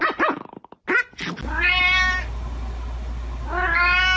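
Two drawn-out cat meows about two seconds apart over a steady low hum, after a few short, sharp animal growls at the start.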